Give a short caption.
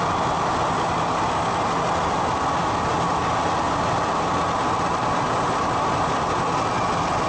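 Steady drone of a light propeller aircraft in cruise, its engine, propeller and rushing air heard inside the cockpit, unchanging throughout.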